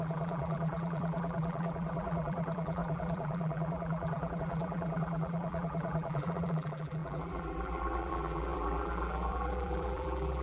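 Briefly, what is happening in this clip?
Bass boat's outboard motor running at speed, a steady loud engine drone with wind and water rush.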